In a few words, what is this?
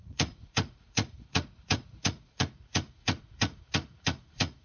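hammer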